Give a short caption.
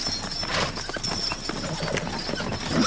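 Hooves of a two-horse team clip-clopping on a dirt road as they pull a wagon up and stop.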